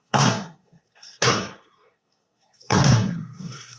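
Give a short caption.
Plastic water bottles flipped and landing on a wooden tabletop.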